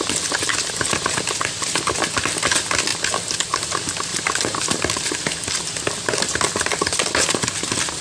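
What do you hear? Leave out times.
Hand-stirring a soft butter, sugar and egg pastry mixture in a plastic bowl with a utensil: a dense, irregular run of quick scrapes and wet clicks.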